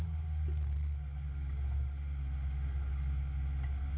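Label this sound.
motorcycle engine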